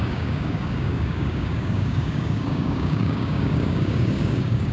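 Steady low rumble of a jet airliner's engines in flight, an Airbus A320-214 with CFM56 turbofans.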